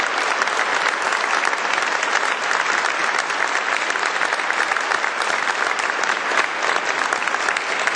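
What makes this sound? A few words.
applause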